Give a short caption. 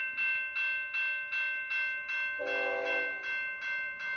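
Railway grade-crossing bell ringing, an evenly repeating strike over a few ringing tones that keeps going without a break: the crossing warning is active for an approaching Canadian Pacific freight train, whose low rumble lies underneath.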